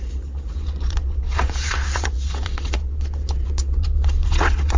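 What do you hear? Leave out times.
Papers and planner pages being handled: intermittent rustling with a handful of sharp clicks, over a low steady hum.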